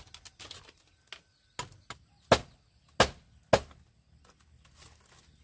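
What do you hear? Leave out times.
Scattered sharp knocks and clatter of dry bamboo slats as a woven bamboo panel is worked into place against a bamboo frame.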